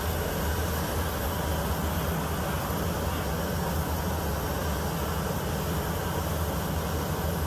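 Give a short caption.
Boeing 737 airliner's twin turbofan engines running at taxi power as the jet rolls slowly past: a steady, loud whine and rush of noise with a few held tones, unchanging throughout.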